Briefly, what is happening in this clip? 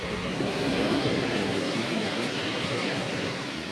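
Sea surf breaking on a shingle beach.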